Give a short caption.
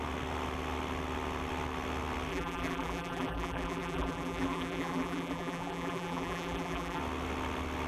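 Paramotor engine and propeller running steadily in flight.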